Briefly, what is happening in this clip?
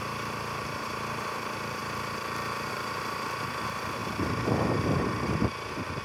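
Small engine of a walk-behind field cultivator running steadily at constant speed.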